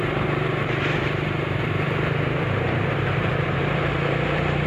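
A vehicle's engine runs steadily at low speed along with road noise, heard from on board the moving vehicle. It is a loud, even drone with no changes.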